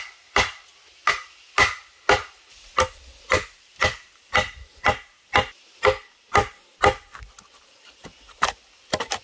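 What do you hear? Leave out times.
Machete chopping bamboo.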